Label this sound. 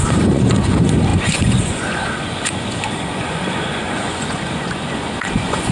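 wind noise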